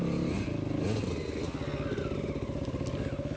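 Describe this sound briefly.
Yamaha WR250 dirt bike engine running while being ridden, its pitch shifting a little with the throttle, with a few sharp clicks and knocks from the trail.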